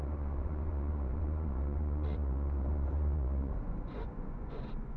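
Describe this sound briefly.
Steady low rumble of a car's engine and tyres on a wet road, heard inside the cabin.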